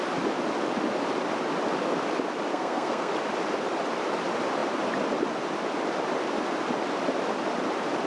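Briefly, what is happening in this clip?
Mountain creek running with a steady, unbroken rush of water.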